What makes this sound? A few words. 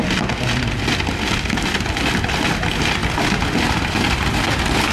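water splashing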